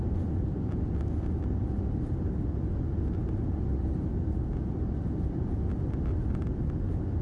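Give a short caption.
Boeing 787-9's GEnx-1B turbofan engines spooling up to takeoff thrust, heard from inside the cabin.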